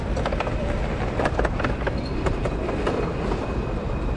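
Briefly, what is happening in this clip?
City street ambience: steady traffic running past, with the continuous low rumble of passing cars and trams.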